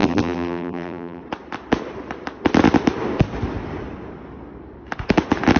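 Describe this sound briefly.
Professional fireworks display.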